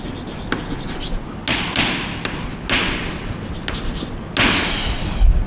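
Chalk writing on a blackboard: faint scratchy strokes broken by a few sharp taps of the chalk against the board.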